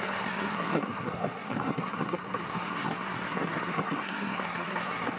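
Cummins 24-valve 5.9 L ISB turbo-diesel inline-six idling steadily and smoothly, heard close up under the open hood beside the Holset turbo, its valves freshly adjusted. A few scattered clicks sound over the idle between about one and five seconds in.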